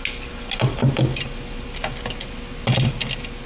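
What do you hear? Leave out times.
Scattered small plastic clicks and taps as fingers handle a Trackmaster Royal Spencer toy train's tender while uncovering its battery compartment.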